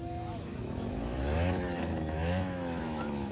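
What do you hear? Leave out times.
Motorcycle engines revved hard, their pitch rising and falling over and over, with several bikes overlapping. Crowd noise runs underneath.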